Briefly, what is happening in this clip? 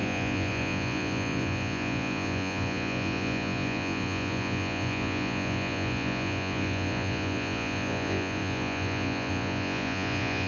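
Laser cutter running while it cuts a cast acrylic sheet: a steady low hum with an even rushing noise from the machine's fans and air assist, unchanging throughout.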